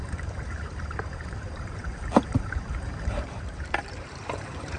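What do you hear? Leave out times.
Water trickling steadily.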